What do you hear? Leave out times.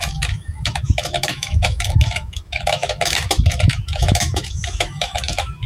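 Typing on a computer keyboard.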